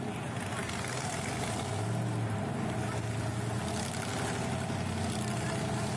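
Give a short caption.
Supercharged small-block Chevy V8 with an 8-71 blower, in a Ford Ranger drag truck, running at a lumpy, wavering idle as the truck creeps along.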